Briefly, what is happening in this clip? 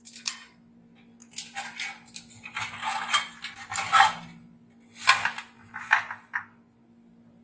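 Sheet-metal parts and wiring of an opened oil-fan heater being handled and shifted, giving several short bursts of metallic clattering and rattling.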